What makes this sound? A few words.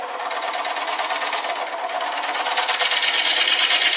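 wood lathe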